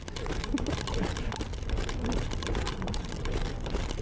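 Rustling and handling noise from a hand-held phone camera carried at a quick walk, with scattered sharp clicks, the loudest right at the start and about one and a half seconds in. A brief voice fragment comes just under a second in.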